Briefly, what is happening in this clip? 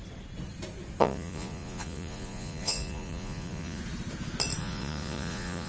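Small steel chainsaw parts clinking as the clutch-drum washer and needle bearing are taken off the crankshaft by hand.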